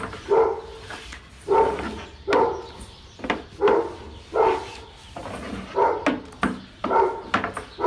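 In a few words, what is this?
dog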